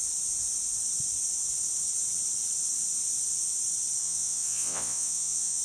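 Steady high hiss of water spraying from a pop-up lawn sprinkler's multi-stream nozzle.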